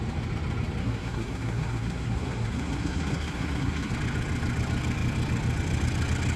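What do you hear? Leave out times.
Diesel-electric locomotive engine running at idle.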